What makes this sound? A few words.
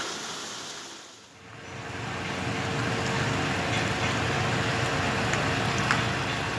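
boat trailer engine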